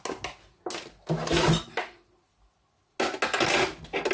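Kitchen utensils and dishes being handled: a few short clinks and knocks, then a louder scraping clatter lasting about a second, starting about three seconds in.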